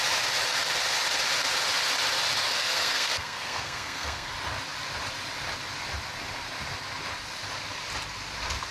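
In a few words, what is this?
sizzling pan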